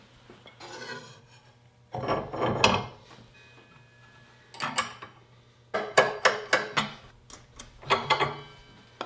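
Table saw parts being handled in the arbor opening: metal clinks and clatters as the molding head cutter comes off the arbor and the saw blade and arbor nut go on. The clinks come in several short bunches with pauses between them.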